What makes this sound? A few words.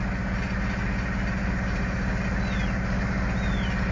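boat engine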